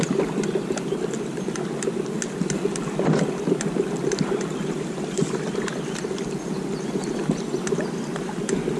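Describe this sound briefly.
Water sloshing and lapping against a fishing kayak's hull, with scattered light clicks and knocks.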